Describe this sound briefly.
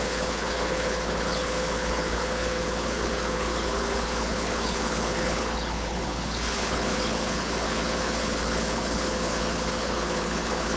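Trackless MT7 articulating sidewalk tractor's diesel engine running steadily while its power angle sweeper's rotary brush turns on the pavement, under a steady hiss.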